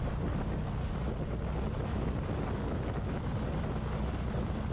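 Motorcycle engine running at a steady cruising speed, buried under heavy wind buffeting on the microphone. A constant low rumble and rushing noise hold without change.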